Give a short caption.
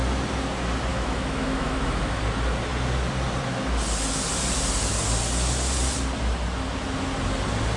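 Taiwan Railway DR1000-series diesel multiple unit's engines running with a steady low hum.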